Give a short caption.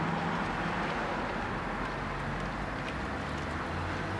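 Road traffic noise.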